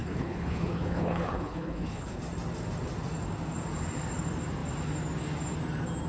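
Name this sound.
diesel locomotive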